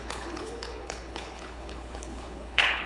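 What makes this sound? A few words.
clapping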